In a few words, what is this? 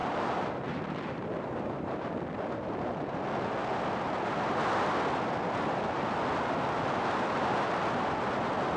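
wind noise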